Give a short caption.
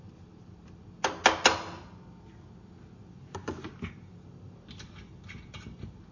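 Plastic slotted spatula stirring chopped poblano chile, onion and garlic in a nonstick frying pan.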